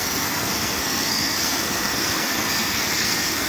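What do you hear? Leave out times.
Tōkaidō Shinkansen bullet train passing along a distant viaduct.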